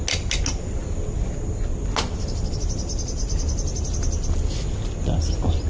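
Insects trilling with a steady high tone, with a fast pulsing trill for about two seconds starting a little after two seconds in. Three sharp clicks come in quick succession near the start and one more about two seconds in; these clicks are the loudest sounds.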